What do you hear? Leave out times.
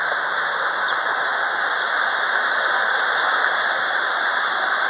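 Steady outdoor background hiss, even and unbroken.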